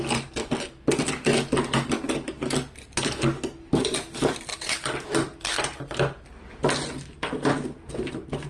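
Many irregular clicks and clatters of small diamond-painted acrylic keychain charms and their metal clasps and chains as they are laid out and shuffled on a tabletop.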